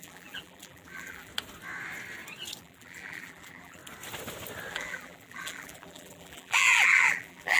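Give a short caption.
House crows cawing.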